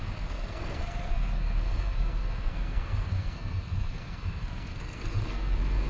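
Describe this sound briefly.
Go-kart engine running under the rumble and rattle of an onboard camera as the kart laps, its pitch rising and falling several times.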